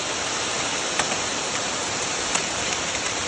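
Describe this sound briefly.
Hail and rain falling hard: a dense, steady hiss and patter of hailstones striking roofs, a plastic canopy and pavement, with a few brief low bumps.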